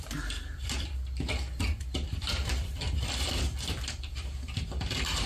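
Thin plastic-jacketed fiber optic cable being handled and pulled through a wall plate: irregular light rustles and taps, over a low hum.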